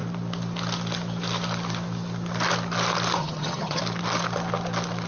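Thin plastic toy packaging bag crinkling as it is handled and opened with scissors, in irregular rustles that come thickest a little past the middle.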